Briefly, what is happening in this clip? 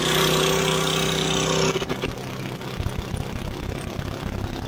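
Briggs & Stratton Quantum single-cylinder lawnmower engine running loud and fast with its fan shroud removed.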